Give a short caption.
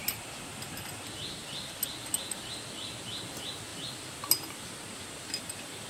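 Scattered small metal clinks and taps of tools and parts being handled at a single-cylinder diesel engine's valve springs and rocker arm.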